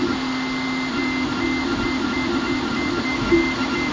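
Snapmaker Artisan 3D printer printing a calibration model: its stepper motors whine in steady tones that step up and down in pitch as the dual-extruder head moves, over a steady fan hiss.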